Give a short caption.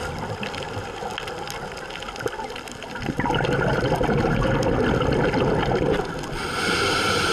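Scuba diver breathing through a regulator.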